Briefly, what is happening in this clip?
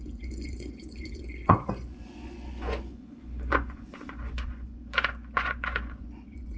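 Distilled water trickling from a pouring nozzle into the cells of a flooded lead-acid backup sump pump battery, with scattered clicks and knocks from the cell caps and a glass jar being handled. A faint low hum runs underneath.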